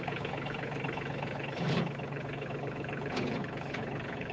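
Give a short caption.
Compact tractor engine idling steadily.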